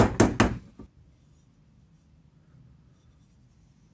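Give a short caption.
Hammer tapping a dented brass blowtorch chimney against a metal table leg used as an anvil, knocking the dents out.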